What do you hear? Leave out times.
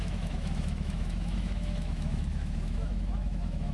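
Engines of classic cars and hot rods rumbling steadily as they drive slowly past at low speed, with the murmur of people talking in the background.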